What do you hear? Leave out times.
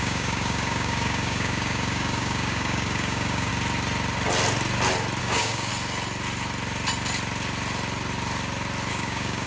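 Forest Master FM6DD-MUL petrol wood chipper-shredder running steadily on its 6.5 hp four-stroke engine.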